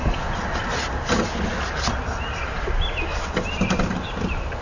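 Outdoor background with a steady low rumble, a few light knocks and clicks from the wooden climbing frame and its rings as they are handled, and short high bird chirps now and then.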